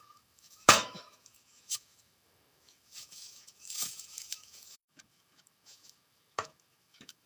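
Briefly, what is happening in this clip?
Wooden stakes being pounded into dry ground with a heavy wooden club.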